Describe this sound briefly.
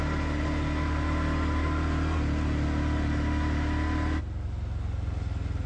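ATV engine running steadily while riding over a dirt forest track, with a deep rumble.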